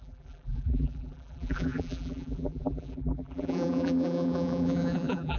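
Two-stroke snowmobile engine revving in uneven surges, then held at a steady high rev for about a second and a half before dropping off shortly before the end. The sled is stuck in deep snow with its clutch side panel hung up on a tree.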